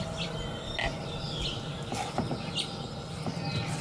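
Kitchen knife cutting into a whole jackfruit on a wooden cutting board, mostly quiet, with one sharp click about half a second in. Faint bird chirps in the background.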